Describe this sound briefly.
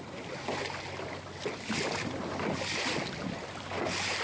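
Wind buffeting the microphone over the rush of water along the hull of a Laser sailing dinghy under sail, with many sharp slaps and splashes as the hull meets waves.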